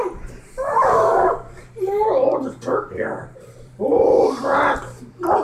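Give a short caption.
A man's loud wordless vocal noises in about five short bursts, each with sliding pitch.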